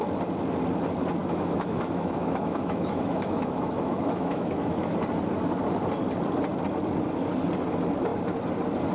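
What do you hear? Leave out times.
Narrow-gauge passenger train running along the line, heard from aboard a carriage: a steady rumble of wheels and running gear on the rails, with occasional faint clicks.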